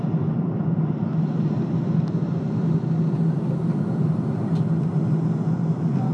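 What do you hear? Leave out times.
Passenger aircraft cabin noise in flight: a steady rushing drone of engines and airflow with a strong low hum underneath.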